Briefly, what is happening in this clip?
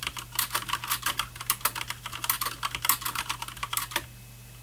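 Typing on a Cooler Master MasterKeys Pro L mechanical keyboard with linear Cherry MX Red switches and thin ABS keycaps. A few isolated key presses come first.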